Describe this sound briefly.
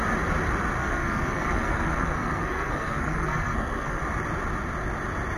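Street motorcycle riding along a paved road: a steady rush of wind over the microphone mixed with engine and road noise.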